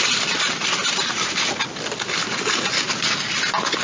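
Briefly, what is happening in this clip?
Origami paper crinkling under the fingers, with many small irregular crackles, as the layered folds of the model are pressed and pinched to sharpen the creases.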